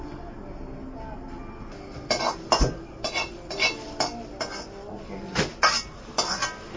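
Metal ladle scraping and clanking against a large iron wok as a ramen cook stir-fries. The sharp, ringing strikes begin about two seconds in and come irregularly, roughly two a second.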